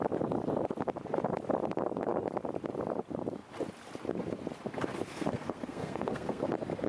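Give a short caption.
Wind buffeting the microphone in gusts over water rushing and slapping along the hull of a small sailing dinghy under way in choppy water.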